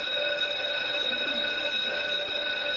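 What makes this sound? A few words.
school bell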